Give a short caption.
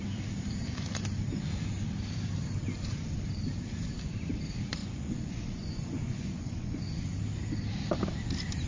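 Outdoor ambience: a steady low hum with faint, evenly repeating insect chirps.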